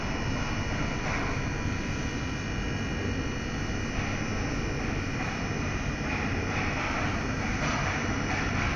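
Electric scissor lift's hydraulic power pack running as the platform rises: a steady motor-and-pump hum with several high steady whining tones, swelling a little louder a few times near the end.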